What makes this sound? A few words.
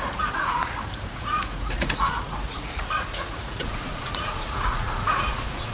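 chicken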